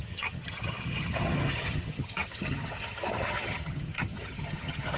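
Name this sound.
water splashing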